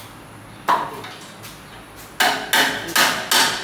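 Hammer blows on a steel chisel, each with a short metallic ring: one strike about a second in, then four quick strikes near the end.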